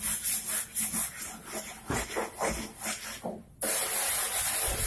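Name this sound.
sandpaper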